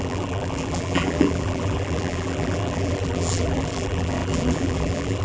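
A steady low mechanical hum, like a fan or running appliance, with two light knife clicks from slicing a vegetable about a second in.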